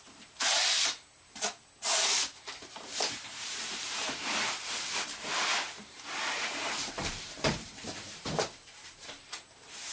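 Cardboard rubbing and scraping as a white inner box is slid out of a cardboard shipping box, in irregular rustling bursts, with one dull thump about two thirds of the way through.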